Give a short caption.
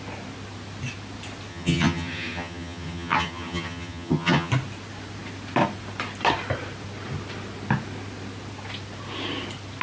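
Metal forks and spoons clinking against ceramic bowls, and a spoon scraping sambal out of a plastic tub: a dozen or so scattered sharp clinks.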